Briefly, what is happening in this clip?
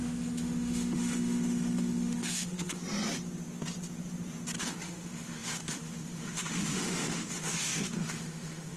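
A steady low hum.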